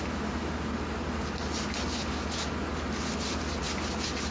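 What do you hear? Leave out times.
Kitchen knife scraping along pufferfish skin to shave off its spiny 'shark-skin' layer.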